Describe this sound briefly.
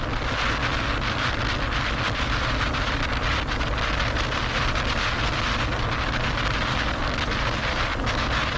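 Steady road and wind noise of a car cruising on a freeway, an even rush with no changes.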